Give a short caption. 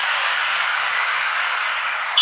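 Busy city road traffic.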